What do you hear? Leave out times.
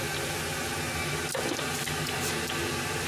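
Granulated dashi shaken from a plastic bag into a frying pan of cut root vegetables: a few sharp taps and crinkles over a steady mechanical hum.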